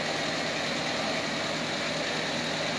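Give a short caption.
Small engine of an open motor rickshaw running steadily as it drives through a flooded street.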